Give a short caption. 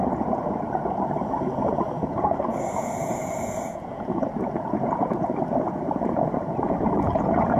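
Scuba diver breathing through a regulator, heard underwater.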